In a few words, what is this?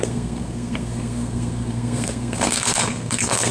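plastic bag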